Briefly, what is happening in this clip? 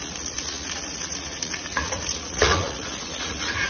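Grilled cheese sandwich frying in olive oil in a nonstick pan, a steady sizzle, with a slotted plastic spatula scraping and knocking against the pan as the sandwich is pressed and moved.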